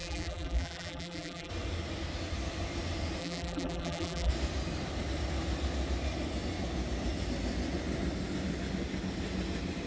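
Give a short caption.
Norfolk Southern freight train rolling past: a steady rumble of cars with the repeated clicking of wheels over the rails.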